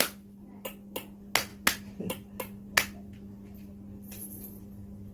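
A string of about nine sharp, quick clicks over the first three seconds, made by a person to catch a puppy's attention, then they stop; a steady low hum runs underneath.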